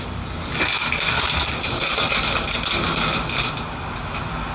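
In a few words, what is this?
plastic bag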